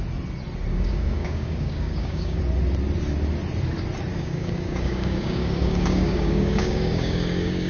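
A motor vehicle engine running close by over a steady low rumble, its pitch rising slightly in the second half. A few light clicks are heard.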